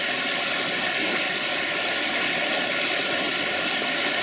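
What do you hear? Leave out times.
Multirotor drone's propellers running steadily in flight: an even whirring hiss with a faint, constant high hum.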